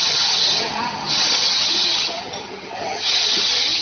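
4-4-0 steam locomotive 'York' releasing steam in three loud hissing bursts, each about a second long, near the start, a little over a second in, and near the end.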